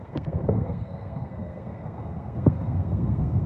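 Low rumbling background noise, with a few light clicks and taps: a handheld phone microphone picking up wind and handling noise.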